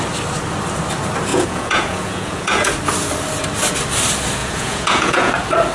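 Screwdriver prying and scraping at the pressed-steel grille of a rusty 1965–66 Tonka toy pickup: sharp metal clicks and short scrapes, with the loudest cluster of clicks about five seconds in.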